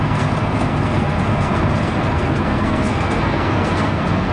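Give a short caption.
Cabin sound of a Scania K310UB low-floor bus on the move: its five-cylinder diesel engine drones steadily, with road noise and light clicks and rattles from the interior fittings.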